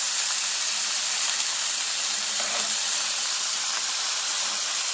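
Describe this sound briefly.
Beef sirloin steak and vegetables sizzling in a frying pan as they sear.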